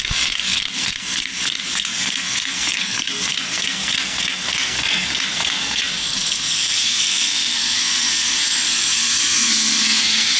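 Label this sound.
folding machine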